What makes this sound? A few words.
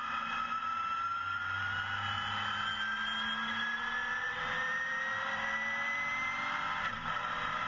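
race car engine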